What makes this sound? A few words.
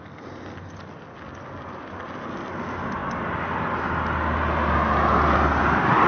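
birds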